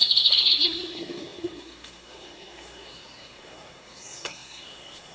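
A bird gives a short, rapid, high-pitched trill lasting about a second, then near silence, with one faint click about four and a half seconds in.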